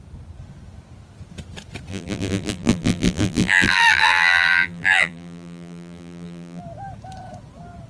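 A wild junglefowl rooster claps its wings in a quickening run, then gives one loud crow that ends in a short, clipped final note. A much fainter, lower crow follows a couple of seconds later.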